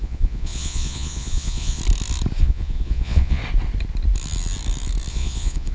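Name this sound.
fishing reel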